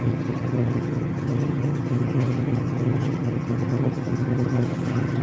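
A machine's steady low hum, even throughout.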